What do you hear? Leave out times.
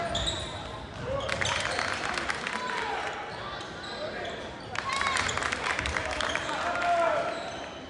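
Basketball game noise in a gym: a ball bouncing on the hardwood court, with short sneaker squeaks and voices calling out across the hall.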